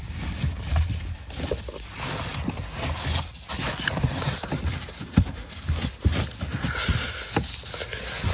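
Hands working under a car's dashboard at the cabin filter housing: irregular light knocks and clicks of plastic trim and panels being handled, with some rustling.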